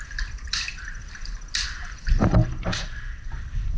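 Water dripping off a soaked sneaker and splashing into a filled bathtub, in small splats about once a second in a tiled room. About two and a half seconds in there is one much louder, low thump.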